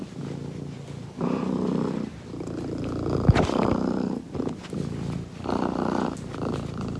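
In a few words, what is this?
cat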